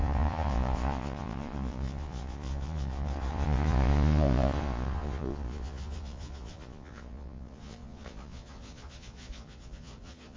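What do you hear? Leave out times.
A sponge scrubbing over the leather of an Irish Setter boot.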